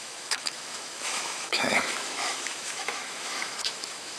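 A screwdriver working against the metal bearing and frame of a teletype's main shaft: a few sharp metal clicks, the clearest about one and a half seconds in with a short scrape around it.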